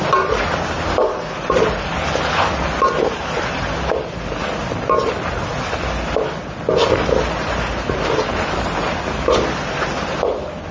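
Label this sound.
stirring spoon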